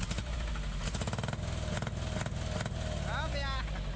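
Light truck engine being revved up and down, its exhaust running out through a freshly fitted split manifold and twin chrome tailpipes, with a rapid pulsing exhaust note at the higher revs.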